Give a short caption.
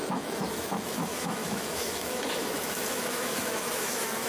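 Honeybee colony buzzing as a dense, steady hum while a bee-covered comb is lifted out of a wooden hive.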